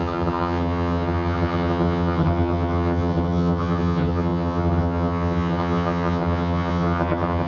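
A motor vehicle running steadily on the move, its engine rumble mixed with wind buffeting the microphone.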